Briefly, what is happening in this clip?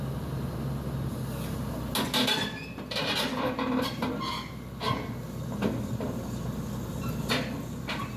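XCMG XE215C hydraulic excavator's diesel engine running steadily as the machine tracks up onto a lowbed trailer, its steel tracks clanking and knocking against the trailer's steel ramp and deck in repeated bursts.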